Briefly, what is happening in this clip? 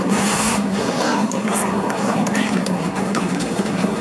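Close-up chewing and mouth sounds of someone eating chicken biryani by hand: scattered sharp wet clicks and lip smacks.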